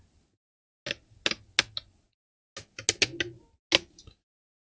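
Plastic clips of an Acer Aspire 3 laptop's screen bezel clicking as the bezel is worked loose by hand. Sharp clicks come in short clusters from about one to four seconds in.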